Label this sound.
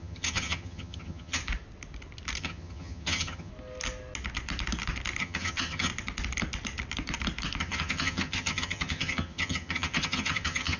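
mechanical keyboard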